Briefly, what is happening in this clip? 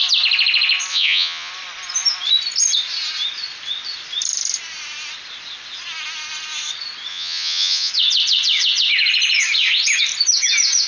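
A songbird singing outdoors.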